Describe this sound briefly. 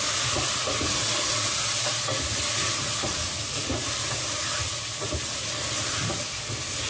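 Chicken, yogurt and spice masala sizzling as it is fried in an aluminium pot, stirred with a long-handled spoon that scrapes and knocks against the pot. This is the bhuna stage, frying the masala.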